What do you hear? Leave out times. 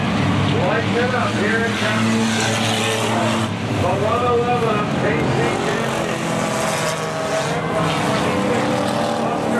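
A field of enduro race cars, old street sedans, lapping a paved oval. Several engines run at once, rising and falling in pitch as the cars pass.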